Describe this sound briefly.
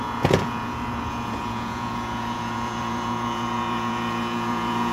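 Outdoor air-conditioner condenser unit humming steadily as it tries to start while its fan hesitates to turn, a sign of a failing capacitor.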